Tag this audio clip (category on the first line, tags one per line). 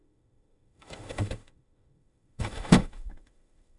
Sound effects > Objects / House appliances
drawer
dresser
open